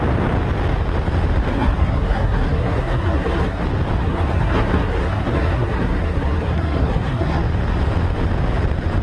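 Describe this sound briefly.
Motorcycle riding at steady road speed: the engine running under a constant rush of wind on the microphone, deep and unbroken throughout.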